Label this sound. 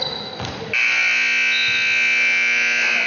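scoreboard horn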